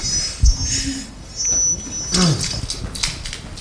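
Audience noise in a lecture hall: a couple of knocks near the start, rustling, a short sound falling in pitch about halfway through, and scattered small clicks as people shift in their seats.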